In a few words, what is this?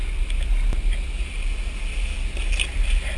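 wakeboard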